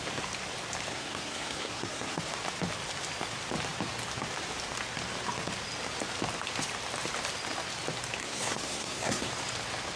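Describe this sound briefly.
Steady pattering and splashing of water on the surface of a pond, a dense patter with many small sharp ticks and splashes.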